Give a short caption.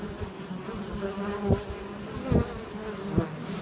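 Steady low hum of a dense honeybee colony clustered on the comb of a log hive. A few sharp knocks cut in.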